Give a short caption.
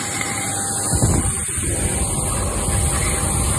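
Shark DuoClean upright vacuum cleaner running steadily, its wand sucking debris out through the collar of a Hetty vacuum bag, with occasional sharp clicks as bits rattle up the wand.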